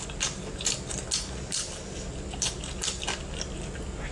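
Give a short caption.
A person chewing and biting roast chicken close to the microphone.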